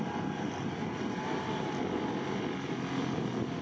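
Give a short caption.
Mercedes-Benz G-Class off-roader's engine working hard under heavy throttle as it ploughs through deep snow.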